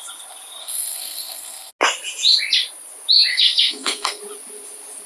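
Forest ambience: a steady high insect drone, a loud hissing buzz for about a second that cuts off abruptly, then several quick bird chirps and two sharp clicks.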